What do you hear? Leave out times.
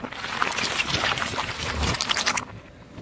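A car tyre rolling onto a block of red gelatin jelly and squashing it.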